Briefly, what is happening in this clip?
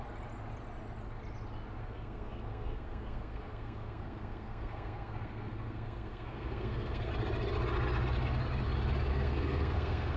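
BR Class 45 diesel-electric locomotive No. 45108 hauling a train of coaches: its Sulzer twin-bank diesel engine gives a steady low drone.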